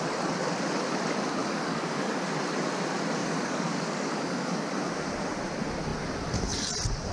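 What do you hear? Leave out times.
Mountain creek rushing over rocks and small rapids, a steady close wash of water.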